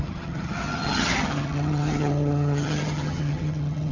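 Chevrolet Nova muscle car's engine heard from inside the cabin, pulling under acceleration: its pitch climbs over the first second or so and then holds steady.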